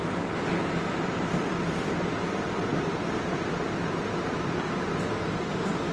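A DART light rail train running steadily, heard from inside the passenger car as an even low rumble.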